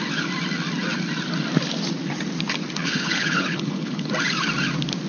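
Steady hiss of rain falling on the lake, with the soft whir of a spinning reel being cranked slowly and a single faint click about one and a half seconds in.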